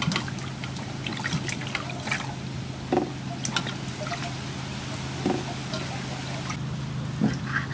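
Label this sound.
rooster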